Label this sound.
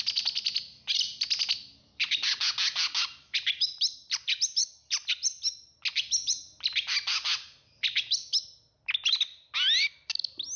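shrike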